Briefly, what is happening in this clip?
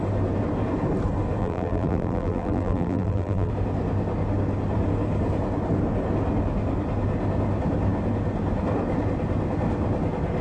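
JR West 221 series electric train running at speed: steady rumble of wheels on rail with a constant low hum.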